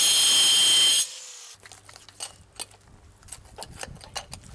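Handheld angle grinder with a cutting disc running at full speed, a loud high-pitched whine as it cuts through the bone of a beef head's jaw; it stops about a second in. Then a knife cuts and scrapes at meat and bone in scattered small clicks.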